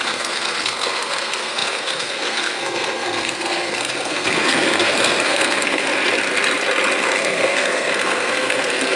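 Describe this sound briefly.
Model J39 class locomotive running with a short goods train on model railway track: a steady whir of the motor and gears with fine clicking of wheels over the rail joints.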